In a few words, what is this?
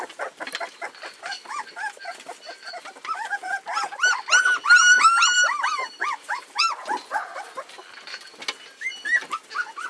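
puppies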